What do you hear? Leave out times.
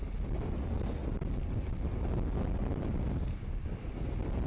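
Strong, gusty wind buffeting the phone's microphone in a hurricane squall, with heavy surf breaking on the shore underneath.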